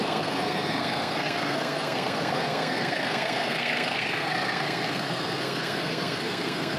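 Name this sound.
train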